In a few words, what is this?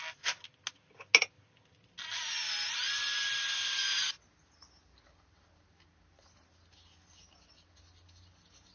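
drill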